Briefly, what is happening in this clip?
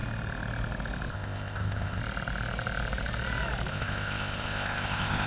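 Paramotor trike's engine and propeller droning steadily as it flies low toward the listener, growing gradually louder.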